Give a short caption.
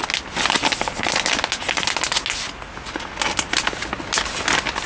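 A clear plastic bag crinkling and rustling as it is handled and opened, in many short crackles.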